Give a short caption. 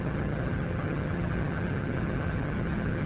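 A steady mechanical drone with a low hum and a faint high-pitched whine, unchanging throughout.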